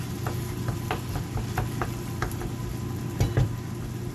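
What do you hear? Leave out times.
Nearly cooked chicken curry sizzling in a non-stick frying pan while a wooden spatula stirs it. The spatula scrapes and knocks against the pan again and again.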